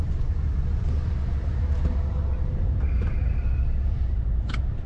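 Steady low rumble of road and engine noise heard from inside a moving vehicle, with one short click about three-quarters of the way through.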